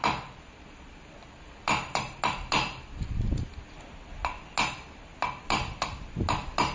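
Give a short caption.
Hammer tapping a metal ferrule on a screwdriver shaft against a steel block: sharp metal-on-metal taps, about sixteen in all, in three quick runs with short pauses, fitting the ferrule onto the shaft.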